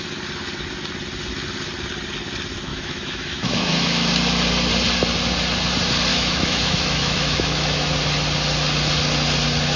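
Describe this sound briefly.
Concrete power trowels running steadily. A walk-behind trowel's small engine runs first.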